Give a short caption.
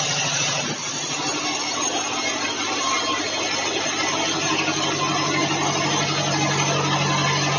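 Large vertical band sawmill (band headsaw) running with a steady, dense machine noise, sawing red meranti logs.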